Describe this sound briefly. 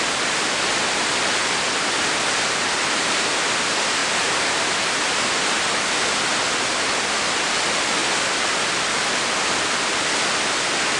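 Rushing water of a mountain river pouring over a waterfall: a steady, even rush that does not change.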